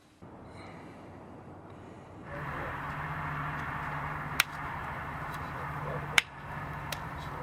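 Steady low hum of background noise at night, with two sharp hand slaps about two seconds apart and a fainter third one after them.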